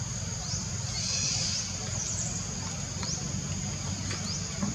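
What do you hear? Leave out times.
Forest ambience dominated by a steady high-pitched insect drone from cicadas or crickets.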